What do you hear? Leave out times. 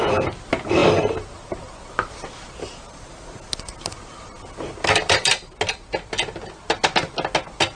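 Hard plastic parts of a Tonka toy garbage truck being handled: about four scraping rubs.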